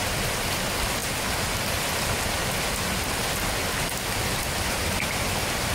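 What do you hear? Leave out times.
Steady rain falling on leaves and ground, with a few sharp ticks scattered through it.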